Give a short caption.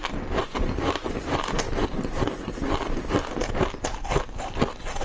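Close chewing and crunching of mouthfuls of crushed ice, a dense run of crackly crunches that goes on without a break.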